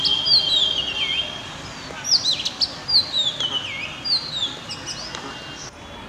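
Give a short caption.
Oriental magpie robin singing.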